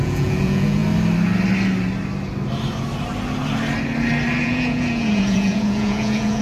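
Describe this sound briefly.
Vehicle engine accelerating through the gears, heard from inside a moving car over steady road rumble: its pitch climbs.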